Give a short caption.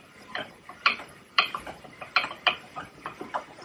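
Wooden treadle spinning wheel running.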